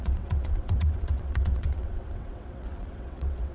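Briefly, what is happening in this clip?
Computer keyboard typing.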